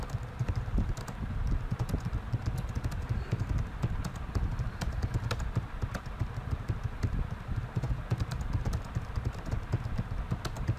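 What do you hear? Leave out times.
Typing on a computer keyboard: a continuous run of key clicks over a steady low rumble.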